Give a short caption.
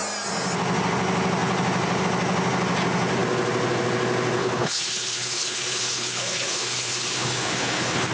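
Hand-held electric grinder running against a surface in a workshop: a steady motor hum under a hissing grinding noise.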